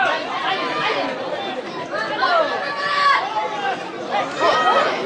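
Several voices talking and calling out over one another: a chatter of people, which carries on as play moves toward the goal.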